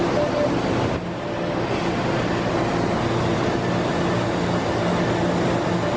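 Steady hum of a CRRC-built 01400-series Orange Line subway train standing at the platform with its doors open, its onboard equipment running with a low drone and a couple of held tones; the level dips briefly about a second in.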